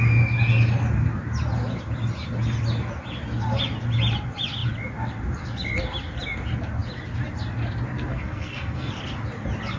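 Birds chirping in many short, quick calls, with a few brief whistled glides, over a steady low hum.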